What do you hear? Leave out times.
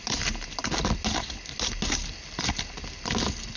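Potting mix scooped with a plastic scoop from a plastic tub and poured into a plastic nursery pot around cuttings: irregular scraping, rustling and pattering of soil.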